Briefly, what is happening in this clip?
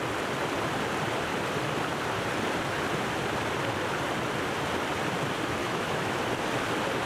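Shallow rocky stream rushing and splashing over boulders: a steady, loud rush of water whose tone shifts a few times.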